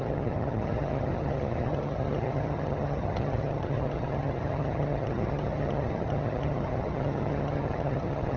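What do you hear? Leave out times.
Steady rush of wind and road noise from a motorcycle cruising at highway speed, with the engine's low drone underneath.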